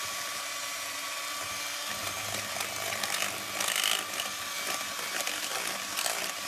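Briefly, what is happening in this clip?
Electric hand mixer switched on and running steadily with an even whine, its beaters blending red food colouring into cake batter in a glass bowl.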